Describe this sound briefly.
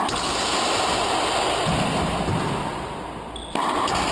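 Racquetball doubles rally on an enclosed court: ball strikes off racquets and walls.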